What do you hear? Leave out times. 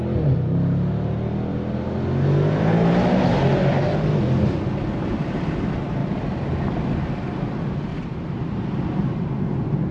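Tuned Audi RS7 C8's 4.0-litre twin-turbo V8 pulling hard through the gears, its note climbing and dropping back at each upshift, with a few sharp clicks and cracks mid-way. A broad rush of wind and tyre noise builds with speed and peaks near the two-thirds mark.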